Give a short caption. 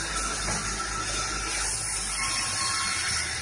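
Bandsaw running and ripping medang timber.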